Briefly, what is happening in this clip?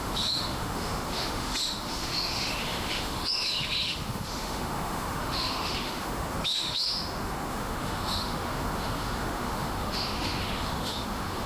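Several small birds chirping and twittering continually, over a loud, steady rushing noise.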